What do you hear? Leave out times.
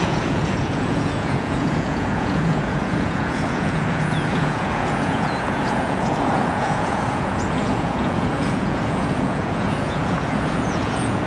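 Steel wheels of a long CSX freight train of coal gondolas rolling steadily past on the rails, a continuous rumble and clatter.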